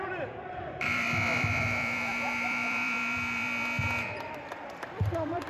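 Basketball scoreboard horn sounding the end of the game as the clock hits zero in the fourth period: one loud, steady buzz lasting about three seconds, starting about a second in. Crowd voices around it.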